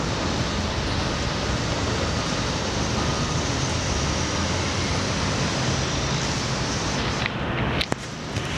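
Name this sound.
traffic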